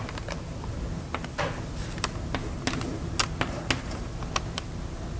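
Chalk on a blackboard: faint, brief taps and short scratches, two or three a second at an irregular pace, as circles and numbers are written.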